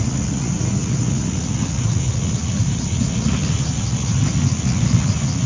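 Summer field ambience: a steady high insect drone with rhythmic chirping coming in about two and a half seconds in, over a low rumble from a distant Ohmi Railway electric train approaching.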